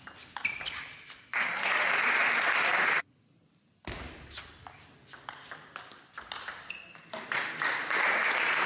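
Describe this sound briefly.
Table tennis rally: the ball clicks off bats and table in quick succession.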